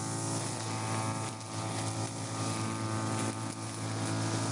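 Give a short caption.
Backpack two-stroke brush cutter running at working speed, its trimmer head whipping 2.4 mm nylon line through grass with a steady hiss.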